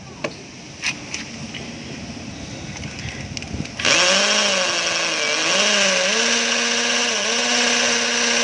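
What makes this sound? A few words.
cordless drill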